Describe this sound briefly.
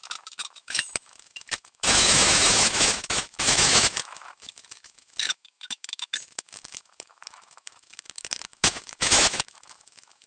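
MIG welding on a steel propane-tank door: bursts of arc crackle.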